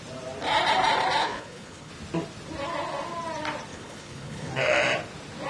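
Sheep bleating: two long, wavering calls, followed by a short noisy burst near the end.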